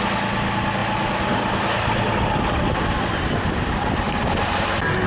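Fishing boat's engine running steadily under way, with wind buffeting the microphone. About five seconds in the engine note gets louder and higher tones come in.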